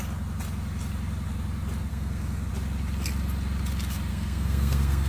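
A car engine idling: a steady low hum that grows louder about four and a half seconds in.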